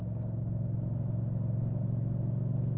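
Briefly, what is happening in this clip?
Yamaha MT-07's parallel-twin engine through an Akrapovic full titanium exhaust with the dB killer removed, heard from the rider's seat.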